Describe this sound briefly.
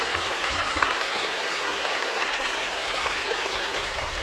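Water of a shallow rocky creek running and splashing over small cascades, a steady rush.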